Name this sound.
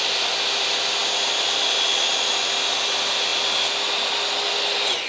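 nail gun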